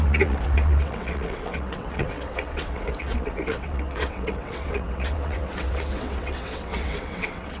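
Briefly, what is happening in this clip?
Close-miked chewing and mouth sounds of a person eating a mouthful of rice with kimchi stew.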